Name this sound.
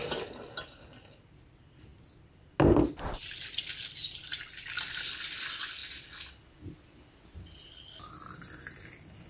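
brush scrubbing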